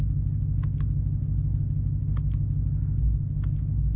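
Ram TRX's supercharged 6.2-litre V8 idling with a steady low rumble, heard from inside the cab. A few faint clicks, some in pairs, come through as the steering-wheel buttons scroll the dash menus.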